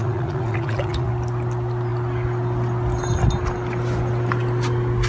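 Water sloshing at a rocky bank over a steady low hum, with a brief knock about three seconds in.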